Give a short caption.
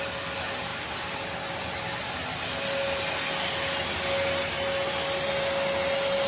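Prolux X8 Elite backpack vacuum running continuously: a steady rush of airflow with a steady motor whine, dipping slightly in level a couple of times.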